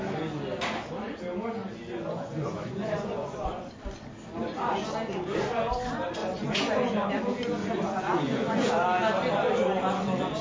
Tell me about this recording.
Kebab Restaurant - Strasbourg, Esplanade - Enregistrement Zoom H4N